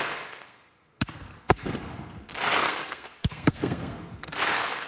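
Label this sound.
fireworks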